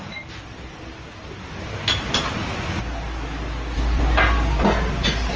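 Sharp metal clinks from the tool post of a lathe being set and clamped. A low machine hum comes in about three seconds in.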